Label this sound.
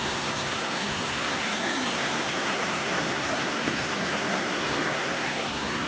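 waterfall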